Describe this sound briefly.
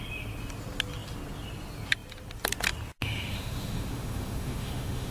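Birds chirping over a steady low outdoor rumble.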